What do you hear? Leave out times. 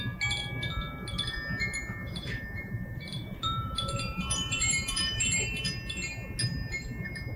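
Two small handheld wind chimes rocked gently by hand, giving a continuous random tinkling of clear, high ringing notes that overlap and sustain.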